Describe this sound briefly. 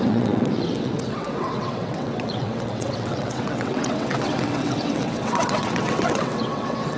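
Small ground doves feeding on grain on a wooden windowsill.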